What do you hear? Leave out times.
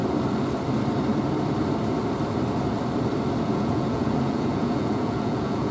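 Steady drone of a John Deere 9660 STS combine running while harvesting corn.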